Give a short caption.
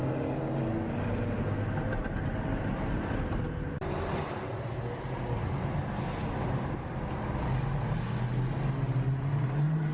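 Loud car engines running and revving.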